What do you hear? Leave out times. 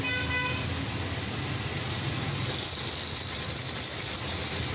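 Steady low background rumble and hiss.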